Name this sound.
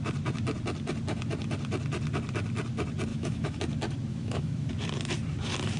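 felting needle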